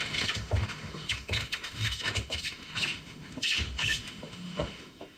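Rubber spark plug cap and ignition wire on a 1975 Honda Goldwing being twisted and pulled out of their rubber fitting: faint rubbing with a handful of short squeaks and small clicks.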